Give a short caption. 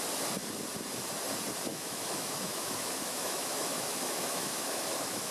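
Large waterfall pouring into its plunge pool: a loud, steady rush of falling water.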